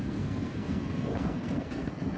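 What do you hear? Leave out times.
Freight train of empty bulkhead flatcars rolling past: a steady rumble of steel wheels on the rails.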